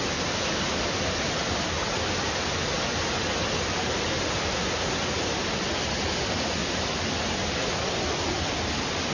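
Steady rush of creek water running over shallow rapids and a small waterfall.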